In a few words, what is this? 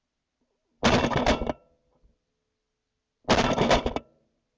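shotgun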